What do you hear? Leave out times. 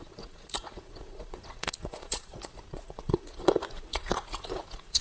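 A person chewing and biting braised pepper chicken feet close to the microphone, with a dense, irregular run of wet clicks and crunches.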